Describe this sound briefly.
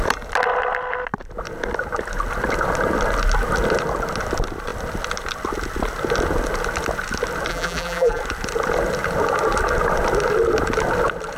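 Water sloshing and gurgling around a camera held underwater, steady throughout.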